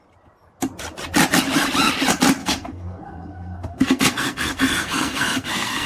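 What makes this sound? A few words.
power drill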